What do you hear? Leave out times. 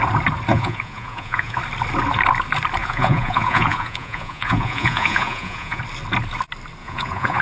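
Kayak paddling on open water: paddle blades splashing and water sloshing against the plastic hull in uneven surges, broken by a few very brief gaps.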